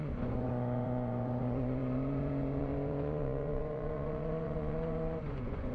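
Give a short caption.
2006 Suzuki GSX-R600 sportbike's inline-four engine under way.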